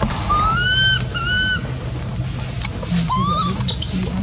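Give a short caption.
Baby long-tailed macaque crying.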